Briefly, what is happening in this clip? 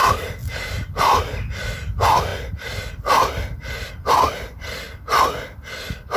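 A man panting hard after an all-out HIIT interval.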